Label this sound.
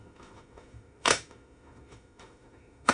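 plastic clicks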